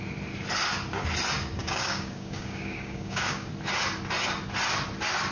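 Table knife spreading butter across a slice of dry toast: a run of short, scratchy scraping strokes, about two a second, with a pause around the middle.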